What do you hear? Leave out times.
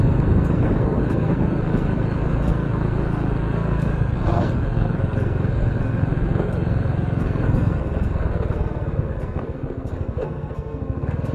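Motorcycle engine running on the move, with steady road noise.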